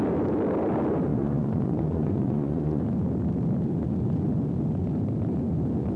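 Sound of an atomic bomb blast arriving at a distant recording position: a sudden loud onset, then a deep, steady rumble that goes on without a break.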